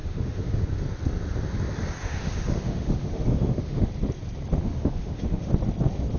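Wind buffeting the microphone while riding along a street: a dense, gusting rumble. A brief hiss swells and fades about two seconds in.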